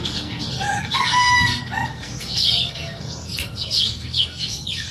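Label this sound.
rooster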